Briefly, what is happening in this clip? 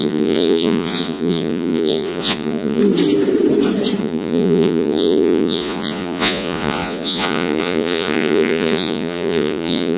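Several domestic pigeons cooing continuously in a loft, their low gliding coos overlapping, with scattered short sharp clicks among them.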